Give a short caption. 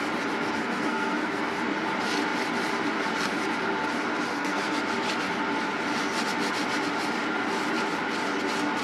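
Paper towel rubbing and wiping over forged steel crosses, in many short strokes, over a steady mechanical hum.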